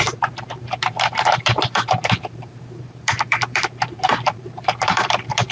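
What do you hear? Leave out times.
Typing on a computer keyboard: quick runs of key clicks.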